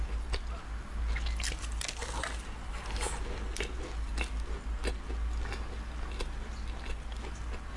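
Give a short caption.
Close-miked biting and chewing of soft baked cakes, with many small mouth clicks.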